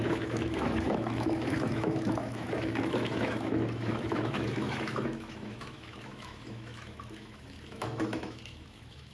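Water splashing and sloshing in a bucket as a hand stirs through floating plastic balls, with small knocks of the balls against each other. The splashing is busy for about five seconds, then turns quieter, with one more brief splash about eight seconds in.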